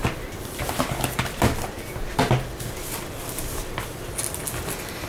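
Small cardboard trading-card boxes set down and stacked on a table: a few faint, soft knocks, the clearest about a second and a half and two and a half seconds in.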